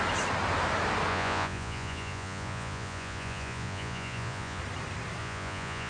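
Outdoor ambience. A steady hiss cuts off abruptly about one and a half seconds in, leaving a low rumble under faint, short bird chirps that come in small groups every second or so.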